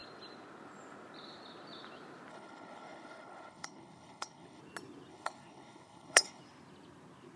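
A golf driver striking a ball off the tee: one loud, sharp crack about two-thirds of the way through. Before it come four lighter sharp clicks about half a second apart, over a low outdoor background.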